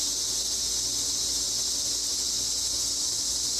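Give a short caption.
Cicadas singing: one steady, high-pitched chorus drone, with a faint low hum underneath.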